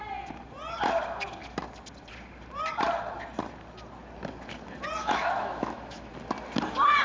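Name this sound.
tennis rally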